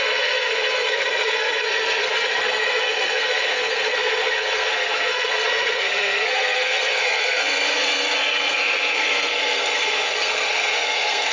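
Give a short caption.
Steady whine and gear noise of the electric drive motors and gearboxes of radio-controlled scale construction models.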